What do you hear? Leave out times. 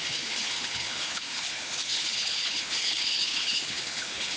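Battery-powered Plarail toy trains running on plastic track: the steady, high whirring of their small electric motors and gearing.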